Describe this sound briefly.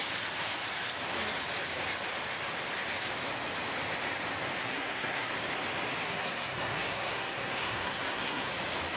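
Double-stack intermodal freight train's well cars rolling steadily past: a continuous rumble of steel wheels on rail with clickety-clack over the rail joints.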